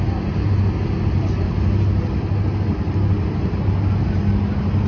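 Steady low drone of a distant motor engine, swelling and easing slightly, over faint outdoor background noise.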